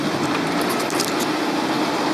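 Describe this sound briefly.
Small boat's motor running steadily under way, with water rushing past the hull.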